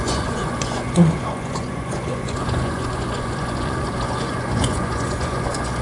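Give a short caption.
Red spicy seafood stew simmering on a large iron griddle plate.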